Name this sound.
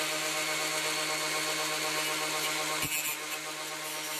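power tool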